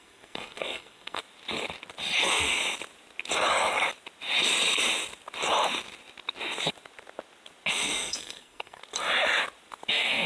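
A person chewing mouthfuls of a soft hamburger close to the microphone, with a string of heavy, noisy breaths through the nose between chews.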